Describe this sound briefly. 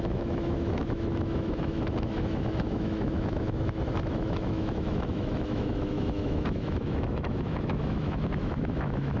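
Yamaha Raptor quad's transplanted R1 1000cc inline-four engine running steadily under way.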